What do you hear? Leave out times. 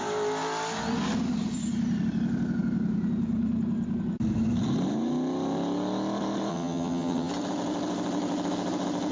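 Drag-car engines at the starting line: revs waver.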